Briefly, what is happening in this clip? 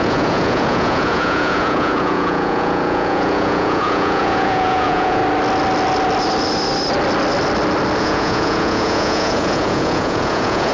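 Racing kart engine heard from on board at speed, its pitch rising on the straight and falling as the kart slows for corners.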